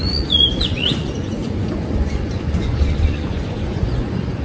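A bird's few short whistled chirps, sliding up and down in pitch, in the first second, over a steady low rumble of wind on the microphone.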